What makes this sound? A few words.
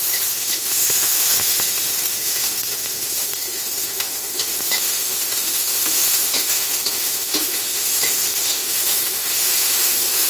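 frying food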